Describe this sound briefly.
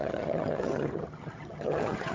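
Water lapping and slapping against the hull of a drifting fibreglass bass boat.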